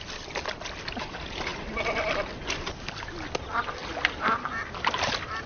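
Domestic geese honking now and then, in a few short calls, over faint clicks and light background noise.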